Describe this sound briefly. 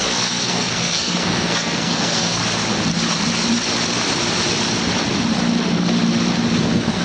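Small motorboat's engine running steadily with a low hum, over a constant rush of water along the hull.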